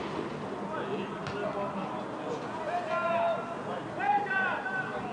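Footballers shouting to one another across an open pitch in a few short calls, with two sharp knocks of the ball being kicked, one at the start and one under one and a half seconds in.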